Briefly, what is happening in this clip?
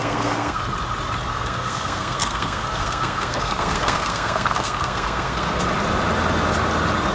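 Ford E350 4x4 van's engine and tyre noise heard from inside the cab while driving on a dirt road: a steady low engine hum under a hiss of road noise.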